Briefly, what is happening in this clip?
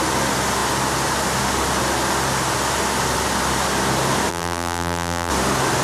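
Steady hiss of room and recording noise.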